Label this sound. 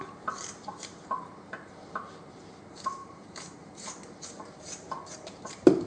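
scissors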